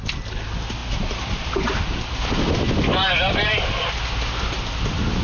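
Steady low rumble of a concrete pump truck's engine running, with wind noise on the microphone and a brief voice a little past the middle.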